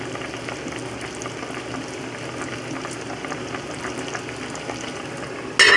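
Pot of curry chicken boiling steadily, a continuous bubbling hiss with small pops. About five and a half seconds in, a metal pot lid clatters loudly as it is set on the pot.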